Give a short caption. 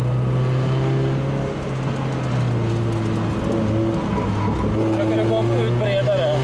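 A Mazda MX-5 Miata NA's four-cylinder engine heard from inside the cabin, driven hard on track: the revs climb and fall repeatedly with throttle and gear changes.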